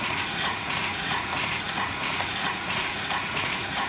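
ProMinent Sigma motor-driven diaphragm dosing pump running steadily under automatic control, a continuous mechanical whir with a few faint light clicks.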